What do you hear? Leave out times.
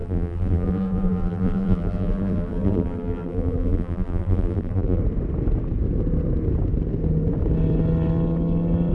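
2022 Ford Shelby GT500's supercharged 5.2-litre V8, heard from inside the cabin, accelerating out of the pit lane.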